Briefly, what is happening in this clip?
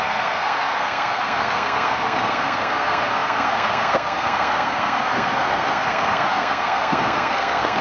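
Caterpillar C7 diesel engine of a Sterling L8500 grapple truck running steadily while its hydraulics swing and lower the grapple boom, with two brief dips in the sound.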